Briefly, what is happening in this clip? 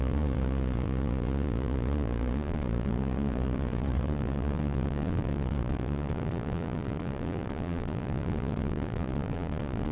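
Steady hiss from the empty audio channel of an analog FPV video receiver.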